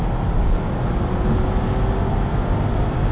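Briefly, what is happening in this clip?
Two cars' engines, the Mercedes E280 CDI's V6 diesel and the Audi A4's 2.0 TFSI turbo four, accelerating at full throttle from a standstill, heard overlaid from inside the cabins.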